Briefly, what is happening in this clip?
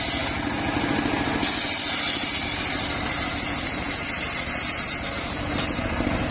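Homemade circular saw bench ripping waru wood into battens.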